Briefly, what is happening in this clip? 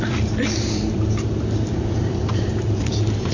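Light footsteps and the scattered ticks of a small dog's claws on concrete, over a steady low hum.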